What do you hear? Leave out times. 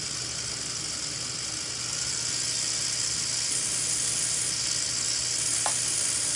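Jet engine sound from a LEGO jet engine model.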